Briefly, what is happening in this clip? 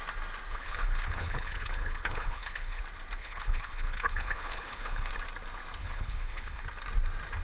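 Fire hose nozzle spraying a steady water jet into a burning building, a continuous hiss over a low rumble, with a few sharp cracks along the way.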